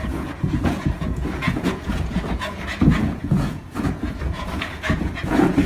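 Two American Eskimo dogs play-wrestling on carpet: panting and irregular scuffling of paws and bodies, with a louder burst near the end.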